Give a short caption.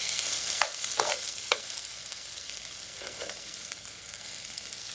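Chinese kale sizzling in a hot frying pan while a metal spoon stirs and scrapes it, with bursts of scraping and clinking as the greens are scooped onto a plate.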